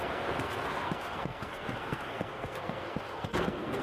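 Footsteps knocking on wooden stair treads, irregular, over a loud steady rushing noise outdoors.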